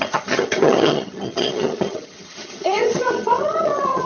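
Hands rummaging in a cardboard box of plastic baby bottles, with a quick run of clicks and clinks as bottles knock against each other and the box. A voice comes in near the end.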